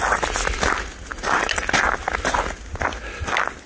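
Footsteps in snow: a person walking, with a run of short, irregular steps.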